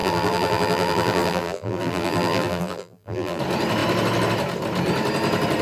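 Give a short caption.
Janome sewing machine running at a steady speed, stitching a buttonhole with its automatic buttonhole foot.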